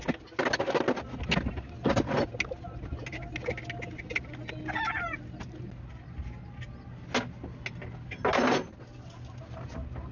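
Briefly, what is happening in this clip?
Scattered clicks and knocks of hands and tools working on a truck's brake master cylinder and hydrovac lines.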